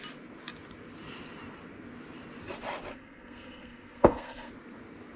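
Kitchen knife slicing ripe tomatoes on a cutting board: soft scraping and light clicks, with one sharp knock of the blade on the board about four seconds in.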